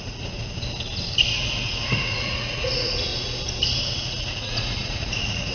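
Basketball shoes squeaking on a hardwood court: high-pitched squeals that overlap and come and go every second or so, with a sharp knock about a second in.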